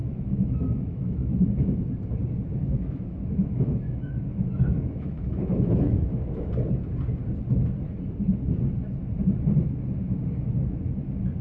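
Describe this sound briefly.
Mugunghwa passenger train heard from inside the carriage while running: a steady low rumble of wheels on the rails, with occasional faint clicks.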